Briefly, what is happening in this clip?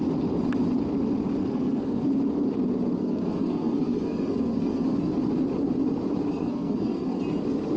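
A steady, loud low rumbling drone with no clear pitch, of the kind reported in 2011 as unexplained 'strange sky sounds'.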